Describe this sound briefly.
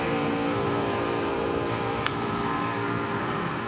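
Full-body disinfection tunnel's spray pump running, misting sanitizer through its nozzles: a steady motor hum with a hiss of spray.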